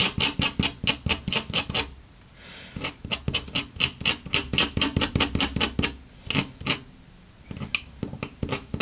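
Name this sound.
pen nib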